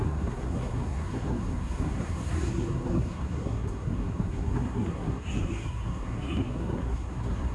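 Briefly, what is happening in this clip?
Steady low rumble of road and traffic noise heard from a vehicle driving along a city street.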